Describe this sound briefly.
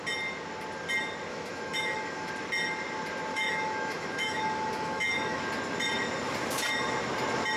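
A locomotive horn sounds one short blast.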